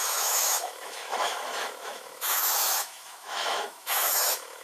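Aerosol spray can spraying a finish in three bursts of about half a second each, with fainter hissing between them.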